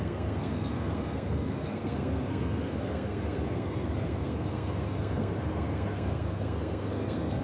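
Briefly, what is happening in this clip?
Steady hum of a high-rise housing estate, with birds chirping now and then in short, high calls.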